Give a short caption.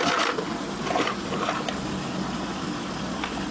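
Water swirling steadily down a whirlpool drain hole, a constant churning rush.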